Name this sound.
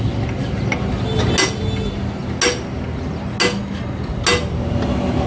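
hammer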